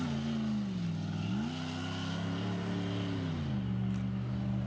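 Off-road rally 4x4's engine running under throttle: the revs sag, climb sharply about one and a half seconds in, hold, then drop to a steady lower note about four seconds in.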